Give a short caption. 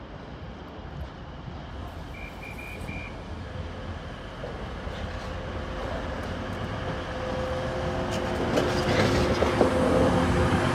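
A train approaching and passing through the station.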